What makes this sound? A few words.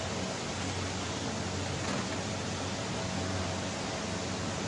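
floodwater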